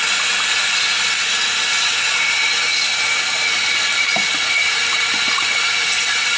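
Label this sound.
running water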